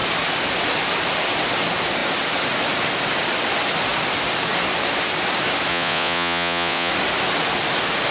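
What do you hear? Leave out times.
Steady, even hiss of water, strongest in the highs.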